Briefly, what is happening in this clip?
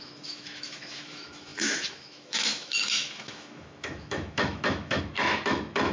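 Steel tools on a truck's tie rod end.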